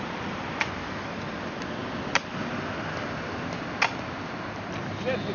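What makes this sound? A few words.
ambience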